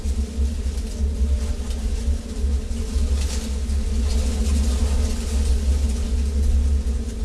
Vyžuonų sen., Lithuania, in the well
in old reclamation well